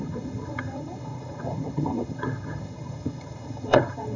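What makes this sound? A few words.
people talking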